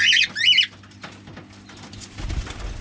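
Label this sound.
cockatiel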